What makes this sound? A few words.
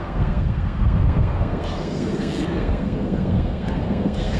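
water and wind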